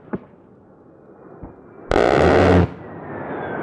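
A-10's 30 mm GAU-8 Avenger seven-barrel rotary cannon firing one loud burst of just under a second, about two seconds in, after two faint pops. The aircraft's turbofan engines then run on with a rushing noise and a slowly falling whine as it passes.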